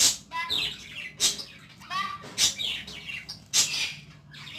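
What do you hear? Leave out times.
Budgerigar chattering: a continuous run of fast, scratchy warbles, chirps and whistles broken by short pauses.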